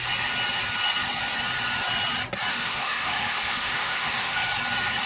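Handheld electric heat gun blowing steadily on a freshly sprayed Duracoat coat on a pistol slide, flashing the coating. One brief click and drop in sound about halfway through.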